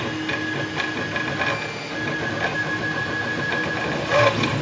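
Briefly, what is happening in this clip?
Steady background hum with a few light clicks and taps of small brass lock parts, key pins and the lock plug, being handled while re-pinning the lock.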